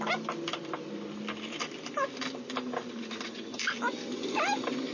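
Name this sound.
butterfly valve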